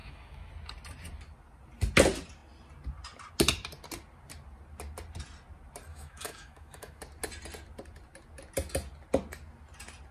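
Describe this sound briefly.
Scattered light clicks, taps and scrabbling from a kitten playing with a string toy, its paws and claws on a hard floor and a table, with a few sharper knocks.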